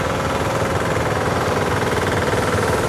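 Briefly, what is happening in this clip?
Swing yarder's engine running steadily while the grapple carriage travels down the skyline.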